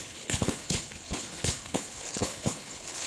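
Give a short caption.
Fireworks going off in rapid volleys of bangs, with crackling stars.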